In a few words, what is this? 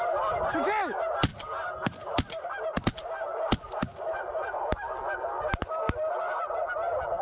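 goose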